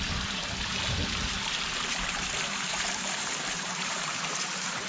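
Tiered fountain splashing steadily, water falling from its upper bowls into the basin.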